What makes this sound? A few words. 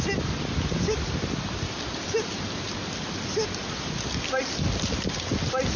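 puppy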